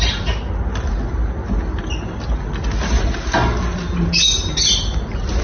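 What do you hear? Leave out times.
Blue lovebird, wet from its bath, shaking and fluffing out its feathers and flapping. The sound is a few short, sharp feather-rustling flutters.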